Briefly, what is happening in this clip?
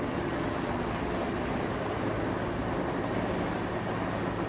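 Mil Mi-24 attack helicopter flying past, its rotor and turbines making a loud, steady drone.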